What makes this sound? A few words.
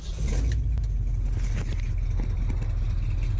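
car engine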